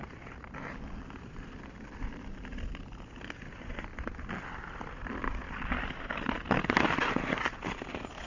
Thomayerovy Sady, soundscape with icescaters
winter days with woodpecker and poeple scating on the Vltava river
prague favourite sounds